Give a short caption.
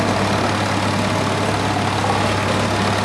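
Tractor-driven wood chipper running with a steady low drone from the tractor engine.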